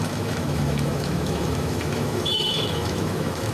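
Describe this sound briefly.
Banana-flower vadai deep-frying in hot oil, a steady sizzle, while a slotted metal spatula turns and lifts them.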